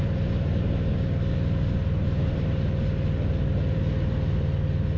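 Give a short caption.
2022 Harley-Davidson Road Glide Special's Milwaukee-Eight 114 V-twin running on the road through a Vance & Hines Power Duals header and Cobra Neighbor Hater slip-on mufflers.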